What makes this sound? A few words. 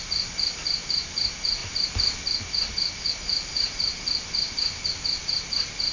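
cricket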